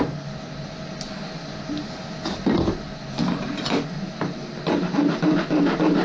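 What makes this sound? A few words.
hand smoothing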